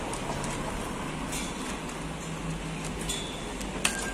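Steady outdoor city background noise with a low hum, like traffic or engines, and a sharp click about three and a half seconds in.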